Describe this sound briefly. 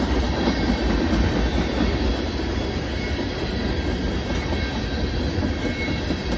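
Freight train of tank cars and covered hopper cars rolling past, a steady rumble of steel wheels on rail with fine clicking over the track and a faint high squeal now and then.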